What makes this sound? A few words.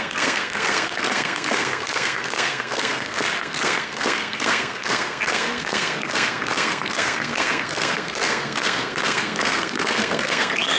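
audience applause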